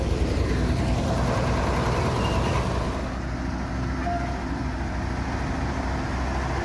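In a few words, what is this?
diesel locomotive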